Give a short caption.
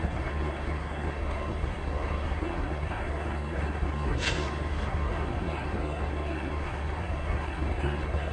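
Sounder commuter train rumbling steadily at the station platform.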